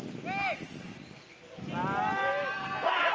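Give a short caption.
Men's voices shouting across an open football pitch: a few single drawn-out calls.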